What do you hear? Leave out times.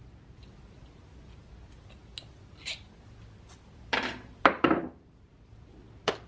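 Rubber mallet tapping on a cryocooler's metal housing to work it loose.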